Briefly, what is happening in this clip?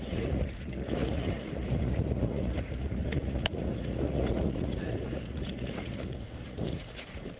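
Mountain bike descending a dirt trail: wind rushing over the on-board camera's microphone and the tyres rumbling on dirt, with a few sharp knocks as the bike hits bumps.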